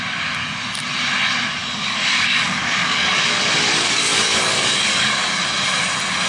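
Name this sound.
jet engine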